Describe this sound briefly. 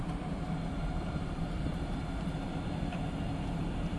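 Steady rumble of a tram running along a city street, mixed with road traffic.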